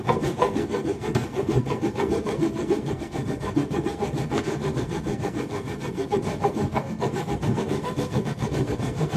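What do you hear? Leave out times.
PVC pipe being sawn by hand with a bare hacksaw blade, in fast back-and-forth strokes that cut out a rectangular panel.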